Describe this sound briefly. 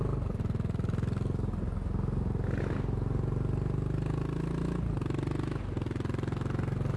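Yamaha SR400's single-cylinder four-stroke engine running through a Goods tapered cone slip-on muffler while riding.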